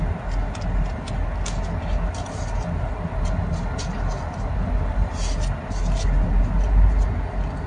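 Origami paper crinkling and crackling as fingers crease and shape a small flap: scattered soft crackles at irregular intervals, busiest a little past the middle, over a steady low hum.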